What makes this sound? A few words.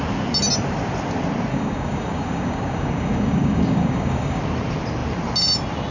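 drone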